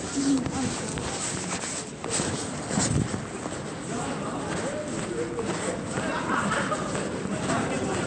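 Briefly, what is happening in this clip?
Street ambience on a busy pedestrian shopping street: indistinct voices and footsteps.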